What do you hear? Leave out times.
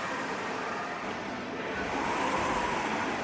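Rowing machine's flywheel whooshing under steady rowing strokes.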